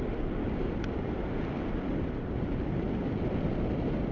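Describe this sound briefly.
Wind rushing over a paraglider-mounted camera's microphone in flight: a loud, steady, low rumbling roar with no breaks.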